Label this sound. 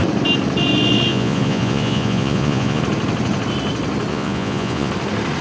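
engine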